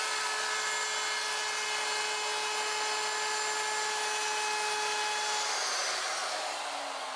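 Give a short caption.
Handheld electric wood router running at full speed with a steady whine, cutting a 3/8-inch round-over along the edge of a board.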